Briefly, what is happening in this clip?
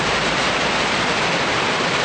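A brook in flood, swollen over its banks: fast muddy water rushing and churning in a steady, loud, unbroken wash.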